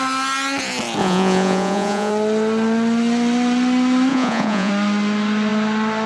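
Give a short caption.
Several racing cars run at full throttle, one after another.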